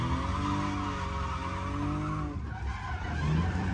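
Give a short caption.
Drift car sliding: its engine revs rise and fall over a steady tire-skid hiss.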